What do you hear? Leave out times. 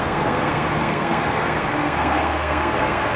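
KiHa 40-series diesel railcar with its diesel engine running, a steady low rumble under a wide wash of train noise that holds at a constant level.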